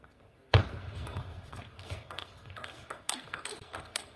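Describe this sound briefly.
Table tennis rallies: quick runs of sharp clicks as the plastic ball strikes the rackets and the table, cut off abruptly into silence several times between points.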